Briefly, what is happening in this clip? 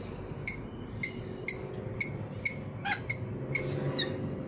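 Rainbow lorikeets calling.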